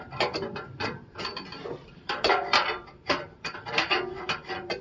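Slip-on motorcycle exhaust muffler clicking and scraping metal on metal as it is pushed and twisted against the header pipe, its clamp too tight to slide on. Irregular sharp clicks, about a dozen, some with a short metallic ring.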